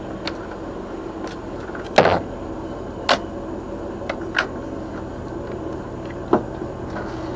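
A boat's engine running with a steady low drone, broken by four sharp knocks, the loudest about two seconds in.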